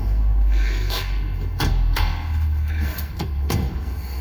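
About six sharp clicks and knocks, scattered over a few seconds, from metal parts handled in a UTV's engine bay, over a low steady rumble.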